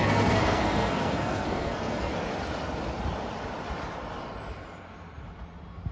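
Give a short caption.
Diesel railcar train running away from the listener, a steady low engine hum over its rumble.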